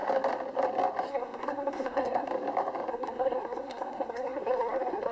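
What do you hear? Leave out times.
Plastic ball rolling round the circular track of a cat's ball-track toy as a kitten bats it, a continuous rolling rattle with a steady hum.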